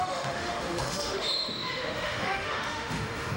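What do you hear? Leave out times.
Basketball bouncing on a hardwood gym floor, in repeated short thuds during live play, over background chatter and calls from players and spectators.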